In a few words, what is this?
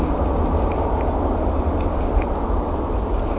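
outdoor ambience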